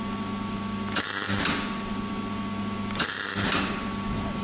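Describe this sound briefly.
MIG welder laying short runs of weld to attach a Lambda sensor boss to a steel exhaust pipe.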